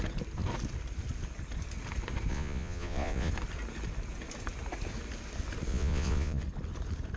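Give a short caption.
Orbea Laufey hardtail mountain bike on rocky singletrack, heard from a camera mounted on its handlebar: a continuous rumble of tyres over rock and dirt with frequent clicks and rattles from the bike jolting, and wind buffeting the microphone.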